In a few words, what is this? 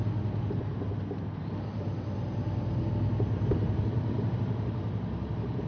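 bus engine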